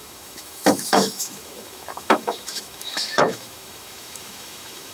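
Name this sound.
glass on table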